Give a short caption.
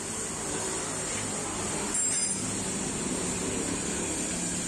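Car engine running, its pitch rising and falling a few times as it is revved, with a steady high-pitched hiss over it.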